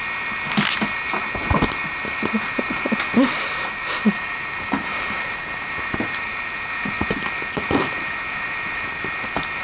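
Russian Blue kittens scampering and pouncing on a hardwood floor: irregular light taps and thumps of paws on the boards, the loudest about three seconds in.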